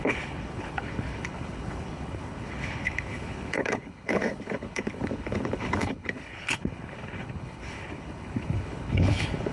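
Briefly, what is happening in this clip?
Small plastic clicks and scrapes as the cap is pulled off a car's 12-volt cigarette lighter socket and a plug-in battery voltmeter is pushed into it. The clicks are scattered and sharp.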